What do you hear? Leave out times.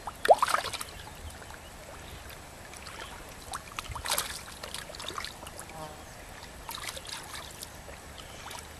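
Live fish splashing and thrashing in a plastic basin of shallow water, with hands sloshing in muddy water.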